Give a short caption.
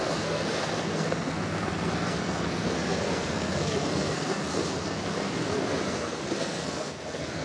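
River water splashing and lapping against a rocky shoreline, with wind on the microphone.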